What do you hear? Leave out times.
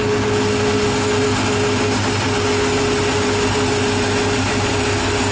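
Ford Mustang GT's 5.0 V8 idling steadily on a chassis dyno, a constant drone with a steady whine over it and no revving.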